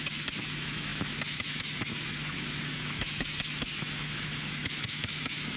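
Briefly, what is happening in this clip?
Underwater recording of sperm whale clicks: sharp, irregularly spaced clicks, sometimes several in quick succession, over a steady hiss with a low hum.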